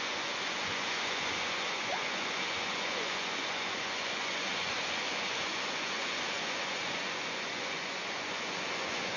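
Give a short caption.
Heavy rain pouring down on an open patio, a steady, loud rushing hiss.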